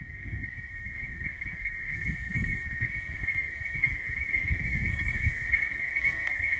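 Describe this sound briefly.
Frog chorus at a pond.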